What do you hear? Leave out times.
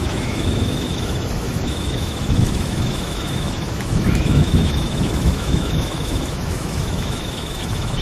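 Steady rain falling on a grassy field.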